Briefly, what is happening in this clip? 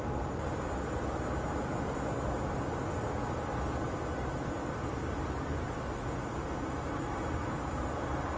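Steady airport apron noise: jet aircraft and ground equipment running, a continuous low rumble with a faint steady whine above it.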